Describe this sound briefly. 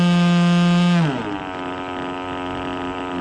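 Nitro glow-fuel model aircraft engine on a Seagull Boomerang V2 trainer running at a steady high throttle.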